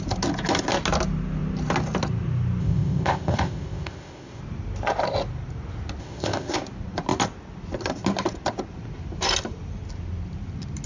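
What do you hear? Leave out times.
Irregular clicks, taps and plastic clatter from handling a printer scanner carriage and its small DC motor as the motor is taken out and fitted, with a low hum underneath.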